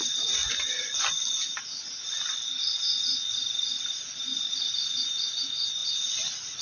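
Night insects, crickets among them, chirring steadily: one unbroken high tone with a pulsing trill above it. A few faint clicks and rustles come through in the first half.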